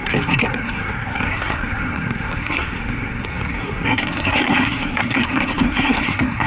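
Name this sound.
water splashing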